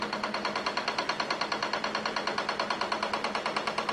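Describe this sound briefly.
Excavator-mounted hydraulic rock breaker hammering rapidly and evenly over the excavator's running engine.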